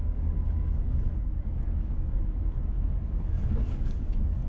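Steady low rumble of a Scania S500 heavy truck, heard from inside the cab as it rolls down a steep 12% grade: engine and road noise.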